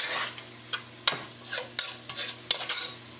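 Metal spoon stirring diced onions and bell peppers frying in a pot: irregular scrapes and knocks against the pot over a sizzle, with two sharp clicks near the end.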